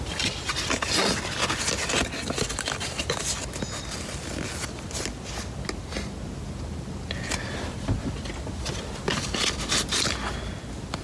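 Paper lottery tickets being handled and shuffled: quiet crisp rustling and crinkling in two spells, one near the start and one near the end.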